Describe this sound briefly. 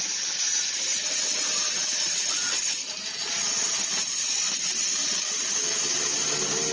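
Electric angle grinder with a thin cutting disc running and cutting through welded steel wire mesh, a steady high-pitched hiss of the disc on the wires.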